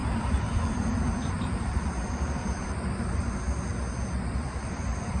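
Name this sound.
insect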